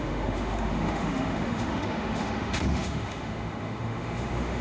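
A heavy wooden entrance door shuts with a single loud knock and thud about three seconds in, over a steady low rumble of street traffic.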